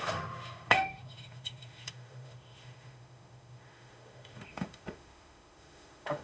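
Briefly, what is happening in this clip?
Cast iron Dutch oven and its heavy lid clanking and scraping against each other and the oven's wire rack as they are handled.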